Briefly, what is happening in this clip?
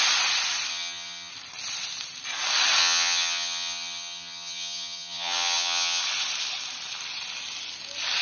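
Rice-flour pancake batter sizzling as it is poured into a hot, oiled non-stick pan.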